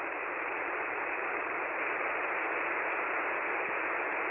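Steady hiss of band noise from a ham radio receiver tuned to single sideband on the 40-metre band, heard only within the narrow voice passband, with no voice audible in it. The calling station's signal is coming and going and has sunk into the noise.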